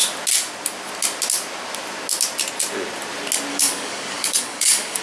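Balisong (butterfly knife) being flipped open and closed, its swinging handles striking the blade's tang pins in sharp metallic clicks. The clicks come in quick, uneven clusters, about eighteen of them.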